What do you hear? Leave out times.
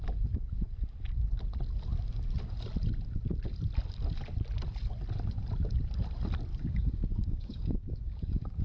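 Steady wind rumble on the microphone of a small kayak at sea, with frequent small knocks and splashes of choppy water against the hull.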